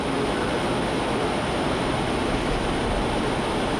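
Steady, even background hiss of room noise, with nothing else standing out.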